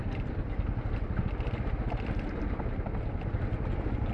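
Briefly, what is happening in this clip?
Royal Enfield Classic 350 single-cylinder engine running under way on a rough dirt track.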